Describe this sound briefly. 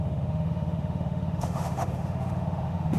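Honda Ruckus scooter's small 49cc four-stroke single-cylinder engine running steadily at a low, even speed, with a few short knocks over it.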